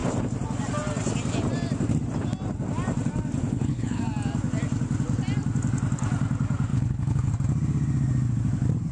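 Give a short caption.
An engine idling steadily, a low even rumble with a fast regular pulse, with a few brief knocks over it.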